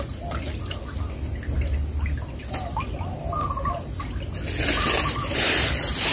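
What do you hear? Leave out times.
Shallow stream water trickling and dripping softly.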